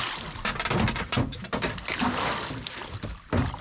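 Hooked peacock bass thrashing and splashing at the water's surface beside a boat, in irregular splashes and slaps, the loudest about three and a half seconds in.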